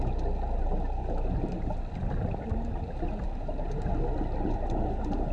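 Muffled underwater sound picked up through a dive camera's housing: a steady low rush of water with faint scattered clicks.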